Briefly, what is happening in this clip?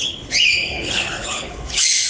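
Budgerigars chattering and calling.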